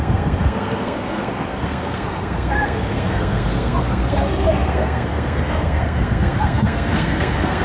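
Motor vehicles driving past on a town street: a steady rumble of traffic, with indistinct voices of people nearby.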